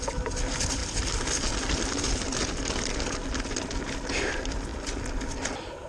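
Mountain bike tyres rolling over gravel and dry fallen leaves, a steady crunching rush full of small crackles and rattles of the bike. The noise drops off about five and a half seconds in as the bike eases up.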